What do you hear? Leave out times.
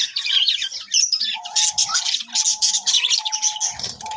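A colony of lovebirds and budgies chirping and chattering with rapid high calls.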